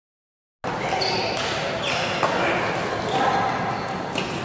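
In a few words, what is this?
badminton racket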